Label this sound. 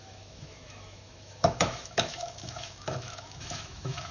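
stirring frying food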